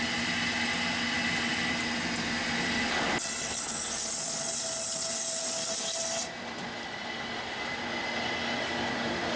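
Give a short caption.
MBZS-4 bamboo stick making machine running as bamboo strips are fed through its rollers and cutters to be planed into round sticks.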